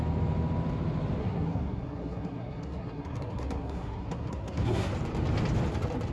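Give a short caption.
Inside a Scania N94UD double-decker bus on the move: its diesel engine and ZF automatic gearbox run with a whine that rises and falls as the bus gathers speed and changes gear.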